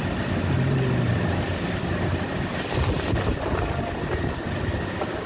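Steady low mechanical hum, with a cluster of knocks and clatters about two and a half seconds in as a handheld connector-slotting machine is worked against a workbench.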